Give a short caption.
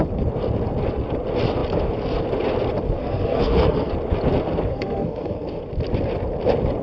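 Water rushing along the hull of a Hobie Adventure Island sailing kayak under sail, with wind buffeting the microphone.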